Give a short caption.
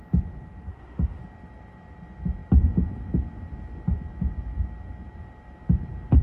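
Distant fireworks shells bursting.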